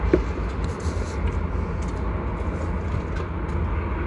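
Steady low rumble of a car's cabin with the engine running, with a faint click near the start.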